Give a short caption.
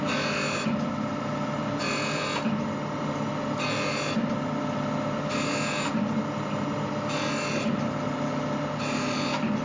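Surface grinder grinding a flat steel knife blank: a steady motor and spindle hum.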